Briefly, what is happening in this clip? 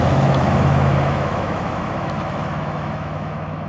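Pickup truck driving past on a highway: tyre noise and engine hum come in suddenly, rise to a peak and fall away.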